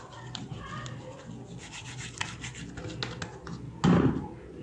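Oiled hands squeezing and rubbing soft bread dough, with scattered small clicks, and a thump about three and a half seconds in as a dough ball is set down on an oiled metal tray.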